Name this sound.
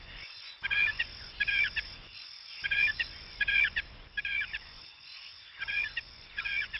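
rooster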